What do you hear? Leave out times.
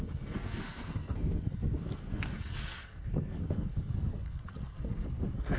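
Wind buffeting the microphone over choppy open water, with waves washing against the hull of a drifting boat.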